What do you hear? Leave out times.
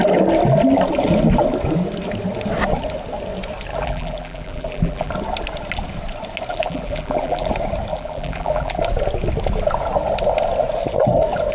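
Muffled underwater sound picked up through a GoPro's waterproof housing: water sloshing and gurgling around the camera.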